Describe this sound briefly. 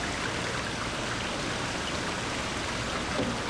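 Steady splashing of water pouring from a pipe into a live-fish tank.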